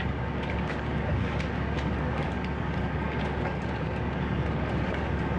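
A vehicle engine idling steadily, a low even drone, with scattered light clicks and knocks over it.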